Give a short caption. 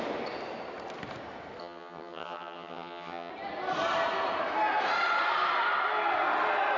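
A football being kicked and bouncing on a wooden sports-hall floor, the knocks echoing through the large hall, amid children's voices calling out during play.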